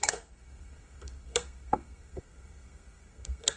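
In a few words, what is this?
handling clicks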